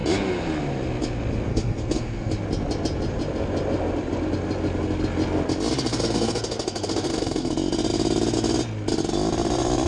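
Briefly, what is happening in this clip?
Suzuki LT500R Quadzilla's 500cc single-cylinder two-stroke engine, with an FMF expansion-chamber exhaust, under hard riding. It revs up and down through the gears.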